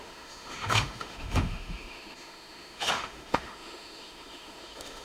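Four short knocks, two of them with a dull thud, over a faint steady high-pitched insect trill.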